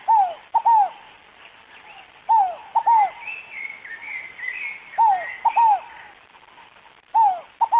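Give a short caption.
A fogo-apagou ground dove cooing.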